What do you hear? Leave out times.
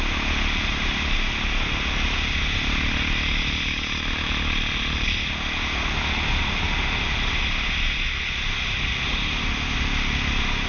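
Honda XR650L's single-cylinder four-stroke engine running under way, with wind rushing over the microphone.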